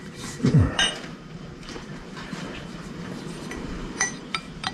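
Small metal-on-metal clinks and taps from a steel bicycle seat post and measuring calipers being handled while a seat post diameter is measured: one sharp clink about a second in, then four quick clinks near the end.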